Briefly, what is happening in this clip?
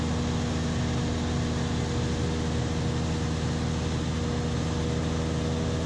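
Small high-wing plane's engine and propeller heard from inside the cabin in level flight: a loud, unchanging drone with several steady tones over a rumble and hiss.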